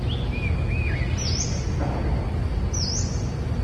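Outdoor ambience with a low steady rumble, and birds calling over it. There are a few short whistled notes in the first second, then sharp dipping chirps repeated about every second and a half.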